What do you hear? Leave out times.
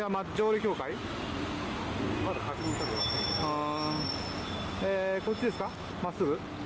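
Rome city-street traffic noise: cars passing and engines running, with voices in the street.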